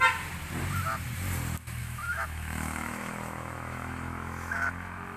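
Domestic geese honking in short single calls, about five, the loudest just after the start. A steady low hum runs underneath.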